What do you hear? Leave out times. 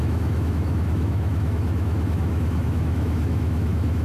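Steady low rumble of wind and road noise while riding a bicycle, with no distinct events.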